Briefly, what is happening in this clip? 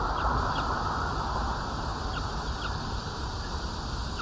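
Marsh-pond ambience.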